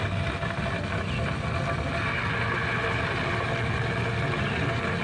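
Salmon fillets sizzling in oil on a hot electric griddle, the sizzle growing louder about two seconds in as a second fillet is laid down.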